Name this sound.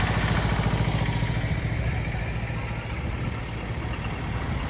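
tractor engine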